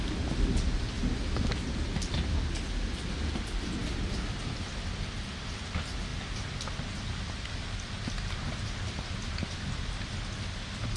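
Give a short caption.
Steady rain of a thunderstorm, with scattered sharp ticks of drops striking a surface.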